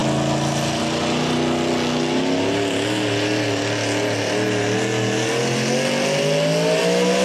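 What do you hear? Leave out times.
Modified 4x4 pulling truck's engine under full load pulling a weighted sled.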